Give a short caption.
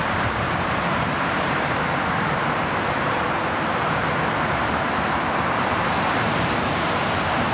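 Steady rumble of road traffic on the elevated highway.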